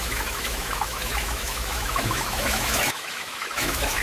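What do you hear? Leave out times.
Water trickling and sloshing in a plastic bucket as gloved hands wash a cat sitting in it, the sound changing abruptly several times.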